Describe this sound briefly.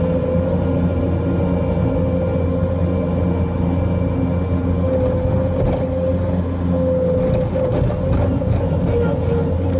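Bobcat skid-steer loader's engine running steadily, heard from inside the cab.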